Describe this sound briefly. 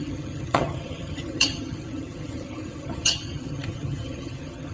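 Wooden rolling pin rolling out poori dough on a wooden board, with scattered sharp clicks and knocks as the pin meets the board, about seven in all over a steady low hum.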